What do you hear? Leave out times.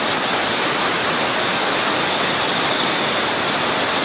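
Mountain stream water running steadily.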